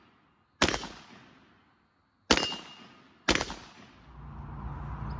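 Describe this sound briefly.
AR-15 in 5.56 NATO fitted with its stock flash hider, fired eleven single shots, each a sharp crack with a short fading echo.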